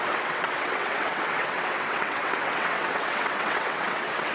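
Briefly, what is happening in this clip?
Audience applauding steadily.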